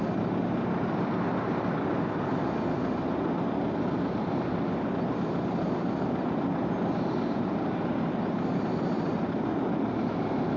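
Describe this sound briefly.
Large RO-RO car carrier's diesel engines and funnel exhaust giving a steady, even rumble and hiss as the ship leaves port.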